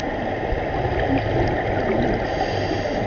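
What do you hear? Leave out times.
Underwater sound of scuba divers' exhaled regulator bubbles gurgling over a steady muffled rush of water.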